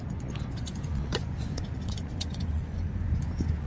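Wind rumbling on the microphone of a camera riding on a moving bicycle, with frequent light rattles and clicks from the bike as it rolls along the pavement.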